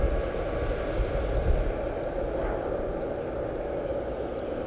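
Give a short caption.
Steady hum of a parked Boeing 787 airliner and its apron equipment, with swells of higher whine coming and going and scattered faint high ticks throughout.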